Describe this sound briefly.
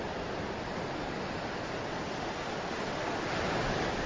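Ocean surf breaking on a sandy beach.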